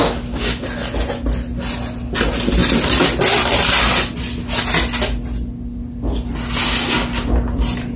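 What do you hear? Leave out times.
A cardboard shipping box being unpacked by hand: a knife slitting packing tape, cardboard flaps opened, a styrofoam insert and a clear plastic tub handled, making irregular scrapes, rustles and knocks.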